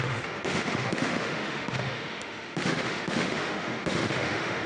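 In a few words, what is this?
fireworks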